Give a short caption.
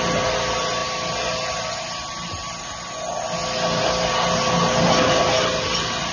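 Pressure washer running: the motor and pump hum steadily under the hiss of the water jet spraying a golf cart's wheel and body.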